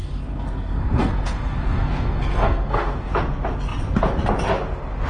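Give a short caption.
Clunks, knocks and clicks from handling a diesel fuel-pump nozzle and the truck's fuel fittings.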